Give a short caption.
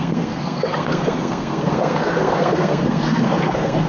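Shallow stream water flowing and sloshing steadily.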